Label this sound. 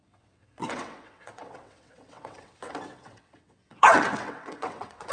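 dog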